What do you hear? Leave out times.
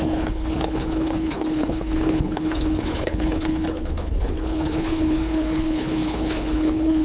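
Autocar/Heil Half/Pack garbage truck packing its load.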